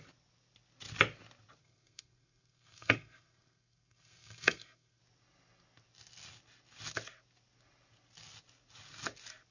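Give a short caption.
Böker Outdoor Cuisine III santoku knife slicing a red onion on an end-grain wooden cutting board.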